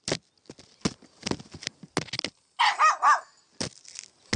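Puppy barking in short high yips, a quick run of three or four about two and a half seconds in, among scattered short knocks and clicks.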